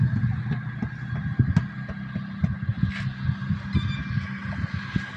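A vehicle engine running at a steady idle, with scattered light knocks and clatter as a heavy truck tyre is handled.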